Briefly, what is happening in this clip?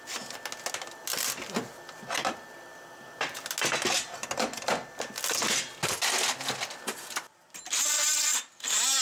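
Old wooden boards and a sheet-metal heater duct being pried and broken loose by hand from below, with many irregular cracks, snaps and clattering knocks.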